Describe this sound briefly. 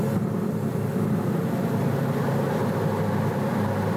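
Propeller airliner's engines and propellers droning steadily, heard from inside the cabin during landing and the rollout on the runway.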